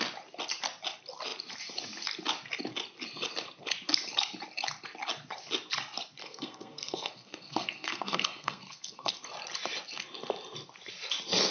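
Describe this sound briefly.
Close-miked eating sounds: wet chewing, lip-smacking and slurping of braised yellow croaker stew and rice. Spoons and chopsticks click against stainless steel bowls throughout.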